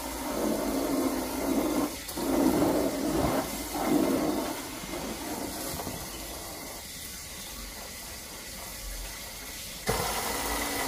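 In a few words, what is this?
water tap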